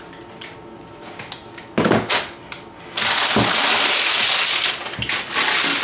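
Shoebox tissue paper rustling and crinkling as it is gathered and folded by hand, loud and continuous for the last few seconds, after a few light knocks and rustles about one and a half seconds in.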